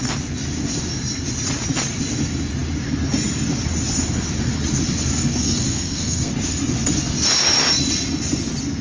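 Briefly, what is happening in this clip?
A long freight train of open-top wagons rolls past close by: a steady rumble of steel wheels on the rails, with wheel clatter.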